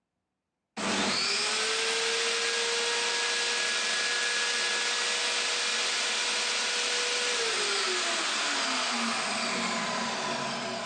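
Parkside PTKS 2000 G5 table saw started in its original hard-start state, with no soft starter: the motor comes on abruptly and is up to full speed almost at once, then runs with a steady whine. About seven seconds in it is switched off and winds down, its pitch falling.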